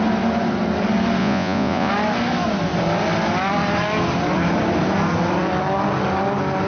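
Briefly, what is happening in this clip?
Several production-sedan speedway cars' engines running together as the pack laps the track, their pitch rising and falling as they accelerate and lift.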